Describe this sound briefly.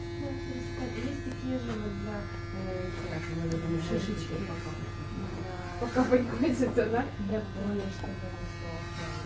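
Electric hair clippers buzzing steadily as they trim hair at the side of the head.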